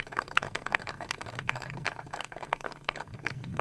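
A small group of people clapping, many quick, uneven claps.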